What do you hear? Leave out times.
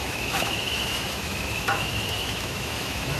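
Steady light rain with a continuous high-pitched trilling chorus of frogs behind it. Scattered close drops tick sharply now and then.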